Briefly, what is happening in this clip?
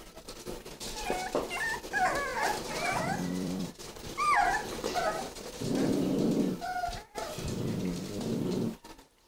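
Several Jack Russell Terrier puppies whining and yipping with short high squeals that rise and fall, mixed with stretches of low growling.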